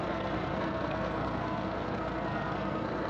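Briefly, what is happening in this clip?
Massey Ferguson tractor's diesel engine running steadily at a constant speed under load, turning a tube-well pump through its PTO shaft and a wooden pulley.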